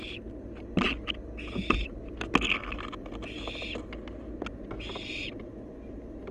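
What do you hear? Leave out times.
Barn owl nestlings hissing.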